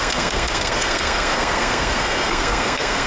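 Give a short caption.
Steady rushing hiss of a shallow mountain stream running over stones.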